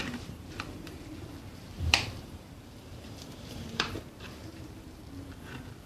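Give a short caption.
A knife scoring a syrup-soaked semolina cake (basbousa) in a metal baking tray: quiet cutting with about six sharp clicks and taps as the blade meets the tray.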